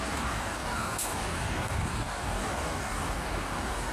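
Steady outdoor background rumble with two short sharp clicks, one at the start and one about a second in.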